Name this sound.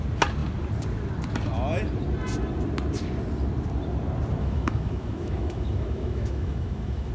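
tennis ball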